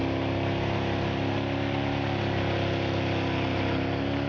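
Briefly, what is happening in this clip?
Stock diesel pickup truck engine held at high revs under heavy load while pulling a weight-transfer sled.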